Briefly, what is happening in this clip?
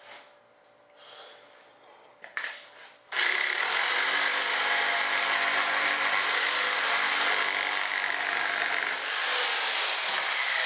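Corded jigsaw cutting a white-faced board along a pencil line.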